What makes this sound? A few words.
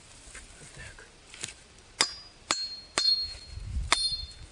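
wooden logs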